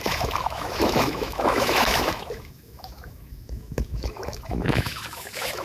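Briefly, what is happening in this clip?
Irregular water lapping and splashing with wind rumbling on the microphone.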